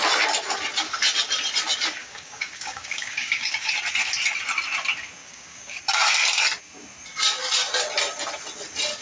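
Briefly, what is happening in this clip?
Wire strainer and tongs clinking and scraping against a large aluminium wok in bursts as boiled shrimp, mussels and corn are lifted out of the hot cooking water.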